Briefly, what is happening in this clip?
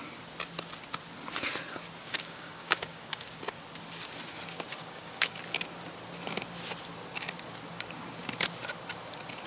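Morakniv 2000 stainless-steel knife shaving a wooden stick to a point: a string of short, irregular scraping cuts and small snaps of wood.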